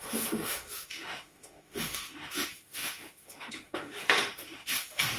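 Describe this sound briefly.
Close-up eating noises.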